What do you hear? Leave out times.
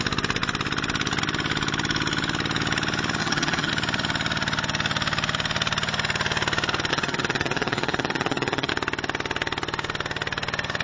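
Kubota ZT155 single-cylinder diesel of a two-wheel walking tractor working under load, dragging a loaded trailer through deep mud.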